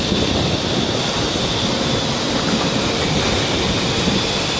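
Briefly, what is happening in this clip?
Steady drone of running machinery with a thin high whine over it.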